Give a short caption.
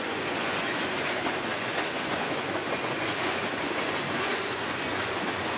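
Conrail freight cars rolling past downgrade, with steady rumble and clickety-clack of wheels over rail joints.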